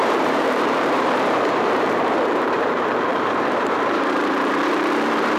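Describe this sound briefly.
Off-road enduro motorcycle engine running hard without a break, its revs rising and falling as the rider accelerates and backs off.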